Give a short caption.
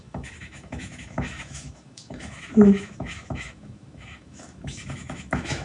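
Pencil writing on paper: a run of short, irregular scratchy strokes.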